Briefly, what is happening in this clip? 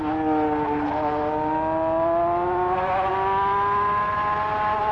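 Yamaha R6 sport bike's inline-four engine running hard under the rider. Its pitch rises and falls several times as the bike accelerates and eases off.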